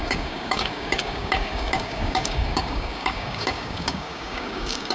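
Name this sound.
hammer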